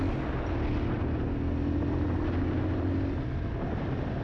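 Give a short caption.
Yamaha XT225's single-cylinder four-stroke engine running under way, its note dropping and rising as the throttle is eased and opened.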